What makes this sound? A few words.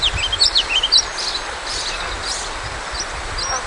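kinglet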